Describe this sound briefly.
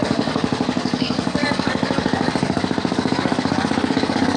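Railroad motorcar's small engine running with a rapid, even chugging while the car rolls along the track; the engine noise is loud.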